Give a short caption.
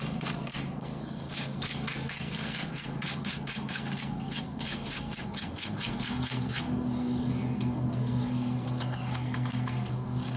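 Hoof pick and its stiff brush scraping and rubbing across the sole of a horse's shod, padded hoof in quick repeated strokes.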